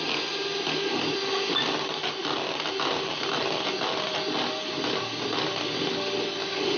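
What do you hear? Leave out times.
Electric hand mixer running steadily, its beaters churning a thin cream-and-milk ice-cream mixture in a plastic bowl. A constant motor hum with frequent small clicks and knocks of the beaters against the bowl.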